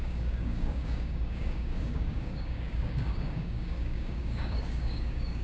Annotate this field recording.
Inside the train, Ordinary EMU, Sony PCM D50 + Soundman OKM II